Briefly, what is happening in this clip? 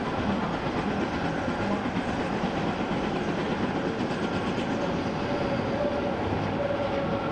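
Rhaetian Railway steam-hauled train of historic wooden coaches approaching and passing close by, a steady rumble of the running train with wheels clattering over the rail joints.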